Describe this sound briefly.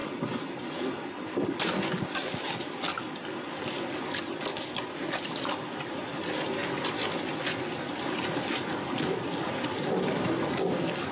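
Steady rain falling.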